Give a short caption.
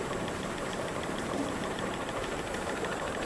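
Mini slitting machine running, slitting thermal transfer ribbon and rewinding it onto paper cores: a steady mechanical hum with a fast, even ticking and a thin high whine.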